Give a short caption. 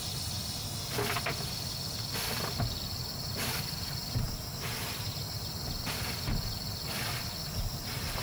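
Steady high-pitched chirring of insects. Scattered light knocks and rustles are heard over it.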